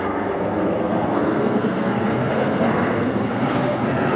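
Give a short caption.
Delta-wing fighter jet's engine noise heard from the ground during a tight display manoeuvre: a steady, loud rumble with a faint hum running through it.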